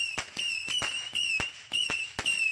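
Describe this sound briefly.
Consumer firework cake (a boxed repeater) firing a rapid string of shots.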